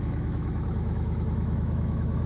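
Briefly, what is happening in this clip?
Cold start of a 1990 Chevrolet C1500's built 350 V8 with headers and a Borla exhaust: the starter cranks briefly.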